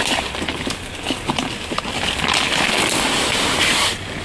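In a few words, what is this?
plastic bag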